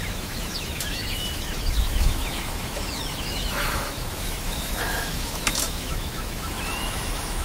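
Outdoor savanna ambience: many small birds chirping and calling over a low rumble that swells briefly about two seconds in.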